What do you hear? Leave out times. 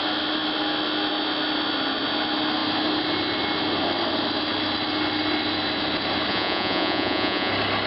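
Avantec EM90 milling cutter machining the webs of a steel crankshaft on a CNC machine: steady, loud metal-cutting noise with a constant hum from the spindle.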